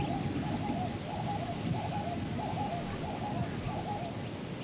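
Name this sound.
animal call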